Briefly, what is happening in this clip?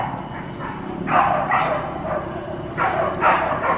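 Hunting dogs barking again and again in quick runs of several barks, out in the forest on a wild boar chase. A steady high-pitched drone runs underneath.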